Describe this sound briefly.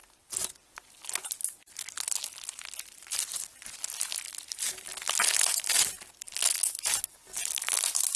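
Translucent slime packed with small coloured beads, handled by hand.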